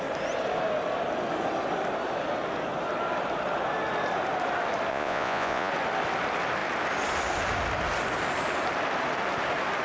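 Football stadium crowd noise: a steady din of many voices from the stands, with a brief rustle and low thud about seven and a half seconds in.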